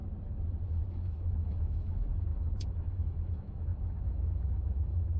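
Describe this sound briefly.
Car heard from inside the cabin while driving, with a steady low rumble of engine and tyres on the road.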